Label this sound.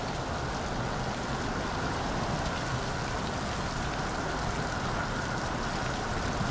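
rain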